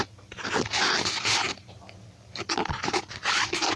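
Handling noise from a handheld phone camera being swung about: irregular rustling and scraping bursts, with a sharp knock just under a second in.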